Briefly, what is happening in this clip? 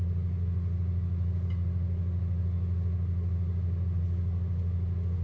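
A steady, loud low hum runs unchanged throughout, with a few faint clicks of cookware on top.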